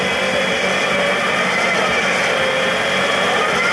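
Off-road vehicle's winch whining under load as it hauls the 4x4 up a steep slope, over the vehicle's running engine. The whine is steady and wavers in pitch, rising near the end.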